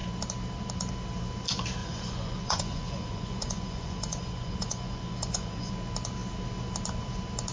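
Computer mouse and keyboard clicks: a string of short sharp clicks, many in quick pairs, with a few louder ones, over a faint steady hum.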